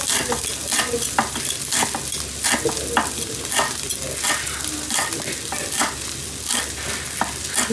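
A broad kitchen knife slicing lime leaves into fine threads on a wooden chopping board: a steady run of short knife taps against the board, about one to two a second.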